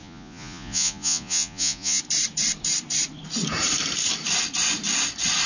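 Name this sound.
aerosol spray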